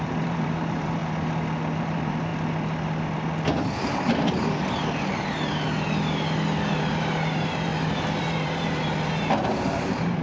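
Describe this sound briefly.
Volvo FM 330 skip-loader truck running steadily while its hydraulic swing arms lift a loaded skip on chains up over the bed. The engine and hydraulic hum shifts pitch a couple of times as the arms move.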